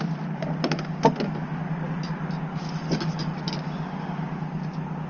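Knocks and clatter of fishing gear and a landing net being handled on a pontoon boat's deck, a few sharp knocks in the first second and a half and a couple more around three seconds in, over a steady low hum.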